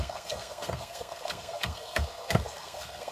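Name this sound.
chopping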